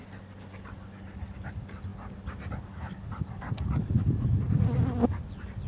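Two dogs play-fighting in grass: scuffling and dog vocal sounds, louder from about three and a half seconds in as they wrestle.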